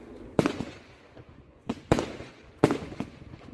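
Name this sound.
fireworks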